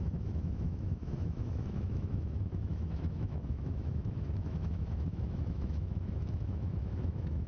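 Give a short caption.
A vehicle's engine drones steadily, with road and wind noise heard from inside the cab as it drives.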